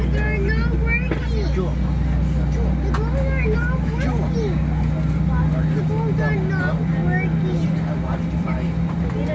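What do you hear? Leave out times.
Airbus A321's IAE V2500 engines running, heard inside the passenger cabin as a steady hum whose pitch slowly rises.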